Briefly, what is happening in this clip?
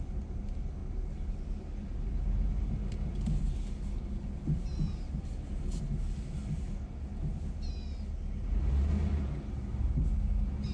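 2021 GMC Sierra X31 pickup driving through deep sand: a low, uneven rumble of engine and drivetrain that swells and eases as it works through the sand.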